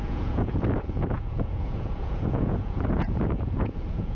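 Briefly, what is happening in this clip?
Loud wind buffeting the microphone of a camera on a road bike descending at speed, with an irregular gusting rush.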